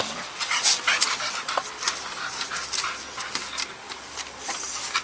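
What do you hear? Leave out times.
Dog panting in quick noisy breaths, with scattered sharp clicks and scuffs as the dogs move about.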